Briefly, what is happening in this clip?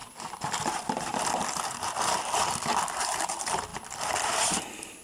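Foil trading-card booster packs crinkling and rustling as a handful is pulled out of a cardboard display box, with small clicks and knocks against the box.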